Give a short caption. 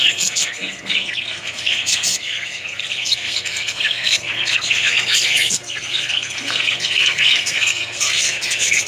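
A flock of budgerigars chattering and chirping without a break, with now and then a short flutter of wings.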